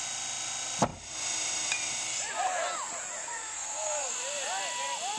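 Crack of the bat on the ball about half a second in, followed by spectators at a youth baseball game yelling and cheering over a steady high-pitched background hiss; near the end one voice shouts "Run!".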